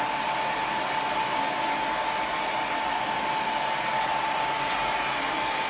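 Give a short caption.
Handheld hairdryer running steadily: an even rush of blown air with a steady whine.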